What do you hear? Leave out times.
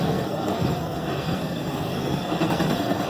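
Intermodal freight train rolling past at speed, trailers on flatcars: a steady rumble of steel wheels on rail.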